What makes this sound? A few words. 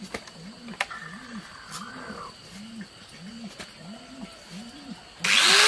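power tool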